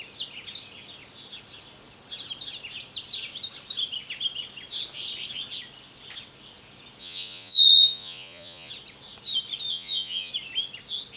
Soundscapes > Nature
Birds Feeding 1
Birds flying to and from feeder, chirping, wings flapping, insects buzzing. Distant propeller aircraft during last 2 to 3 minutes. Zoom H4N Pro, Neewer CM28 microphones. #6:40 bubbling from nearby fountain #8:35 distant propeller aircraft starts
bird, birds, birdsong, blackbird, chripping, doves, feeding, field-recording, flapping, nature, wings